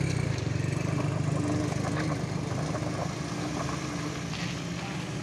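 Compact MPV's engine running steadily at low revs as it crawls over a rough gravel road, its hum easing a little towards the end, with a few short knocks from the wheels on the stones.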